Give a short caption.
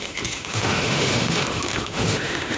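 Close handling noise of hands working electrical wires and bullet connectors into place.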